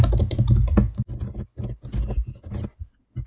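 Typing on a computer keyboard: a quick run of keystrokes, with a brief pause about three seconds in before the typing resumes.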